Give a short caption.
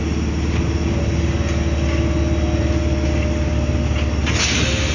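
Electric commuter train standing with its equipment humming steadily.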